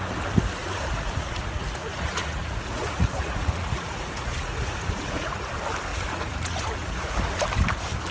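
Shallow surf washing on a sandy shore, a steady hiss, with wind rumbling on the microphone and a few brief thumps, the loudest about half a second in and about three seconds in.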